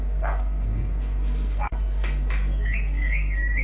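A few short, separate animal yips, then a high wavering whine in the last second, over a steady low electrical hum.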